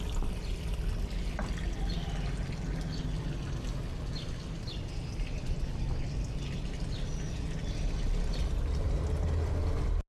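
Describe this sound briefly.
Filtered water pouring from the outlet pipe of a koi pond's four-chamber filter box and splashing down onto the pond surface: a steady splash and trickle with a low rumble underneath.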